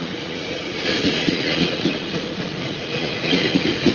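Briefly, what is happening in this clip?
GO Transit bilevel passenger coaches, pushed by an F59PH diesel locomotive, rolling past at speed.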